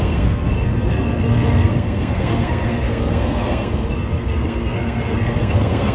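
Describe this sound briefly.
Freight train of autorack cars rolling past close by: a steady, loud rumble of steel wheels on the rails.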